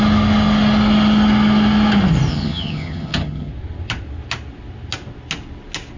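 An electric motor in the race car hums steadily, then is switched off about two seconds in and spins down with a falling whine. Then six sharp clicks follow as the dash panel's switches are flipped off one by one.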